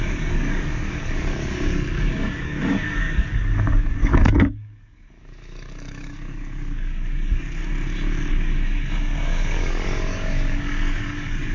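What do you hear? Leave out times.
Two-stroke motocross bike engine, a KTM SX 150, revving up and down hard as it is ridden around the track.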